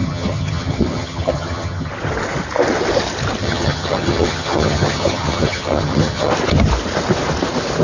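Kayak paddling on a shallow river: irregular paddle splashes and water noise, with wind on the microphone. A single hard knock comes about six seconds in.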